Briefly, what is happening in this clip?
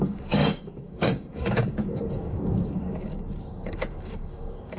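Steel mower blade and its fixing parts being refitted by hand to the mower's spindle: a string of sharp metal clicks and knocks as the parts meet.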